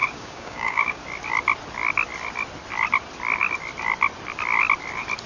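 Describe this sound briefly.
Frogs calling steadily in a chorus.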